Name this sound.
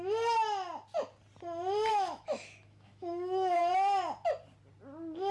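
baby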